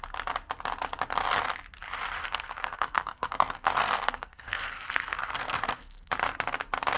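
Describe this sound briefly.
Round chocolate-coated candies rattling and clattering against each other and a plastic tray as handfuls are scooped up and let fall, in several long stretches of dense clicking.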